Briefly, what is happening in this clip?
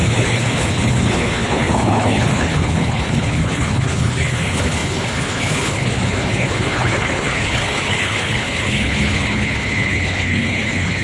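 Steady city road traffic noise, cars passing along the road.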